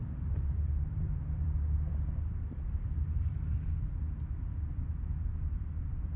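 Low steady outdoor rumble, with a brief hiss about three seconds in.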